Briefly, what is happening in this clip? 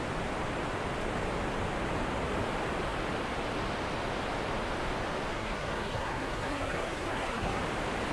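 Ocean surf on a beach: a steady rushing wash of breaking waves that swells slightly now and then.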